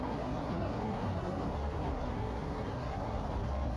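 Wind buffeting the microphone: a steady rumbling noise with no distinct events.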